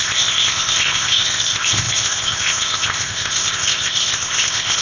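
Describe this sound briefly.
Rendered duck fat sizzling steadily in a frying pan around a seared duck breast, with light crackling as dried apricots are laid into the hot fat to candy.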